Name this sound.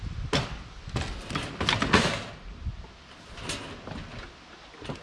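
knocks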